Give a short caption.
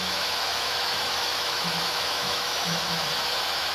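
Homemade wooden-framed table saw running steadily as a large wooden sheet is fed through it: a continuous loud hiss of the blade cutting, with a thin steady high tone over it.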